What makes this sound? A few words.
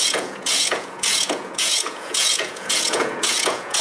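ratchet wrench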